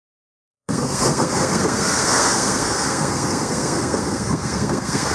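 About a second of dead silence, then wind buffeting the microphone over the rush of the sea and the ship's wake, recorded on deck of a vessel under way.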